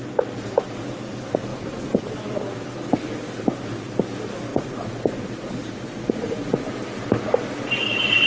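Sharp, irregular clicks, roughly one every half second, picked up over an online call, with a short high warbling tone of a little over a second about seven and a half seconds in.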